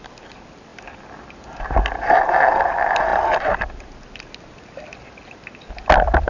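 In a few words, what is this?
speargun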